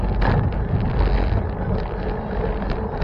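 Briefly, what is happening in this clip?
Steady wind rumble on the microphone and road noise from a bicycle ride, with the low rumble of motor traffic.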